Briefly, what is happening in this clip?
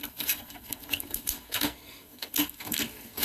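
Irregular clicks and light knocks as the Amiga 600's circuit board is handled and seated into its plastic bottom case.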